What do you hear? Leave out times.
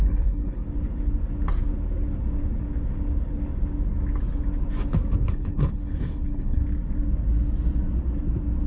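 A car's engine and road noise heard from inside the cabin while driving slowly: a steady low rumble with scattered short clicks and knocks.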